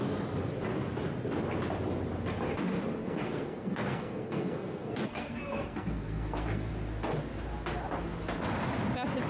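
Footsteps going down an indoor staircase, an irregular run of knocks about twice a second, against a background of echoing voices.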